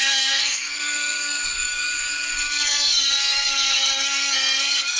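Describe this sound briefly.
Dremel rotary tool with a cut-off wheel running at high speed and cutting into the ITX case's frame and perforated metal mesh panel: a steady high whine with a grinding hiss.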